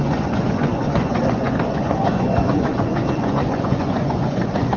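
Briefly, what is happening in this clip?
Steady rumble of walking through a busy airport terminal corridor: footsteps and suitcase wheels rolling over the tiled floor, with a faint murmur of voices.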